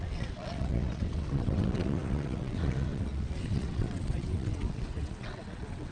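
Wind buffeting the camera's microphone: an irregular low rumble that swells about a second in and eases near the end.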